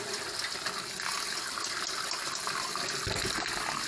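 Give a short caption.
Tap water running steadily into a stainless steel sink while boiled noodles are rinsed and rubbed by hand in a metal colander, with scattered short knocks and clinks.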